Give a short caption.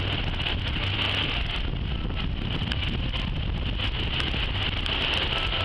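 Hurricane wind blowing hard, buffeting the microphone with a heavy low rumble over a steady hiss.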